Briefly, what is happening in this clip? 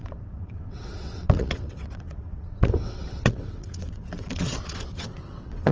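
Cordless angle grinder with a cut-off disc cutting through the remaining corners of a transformer's steel core.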